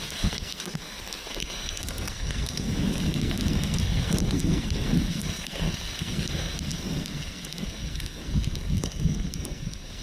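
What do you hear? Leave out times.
Footsteps crunching over a thick layer of sleet, with many irregular crackling ticks and a low uneven rumble.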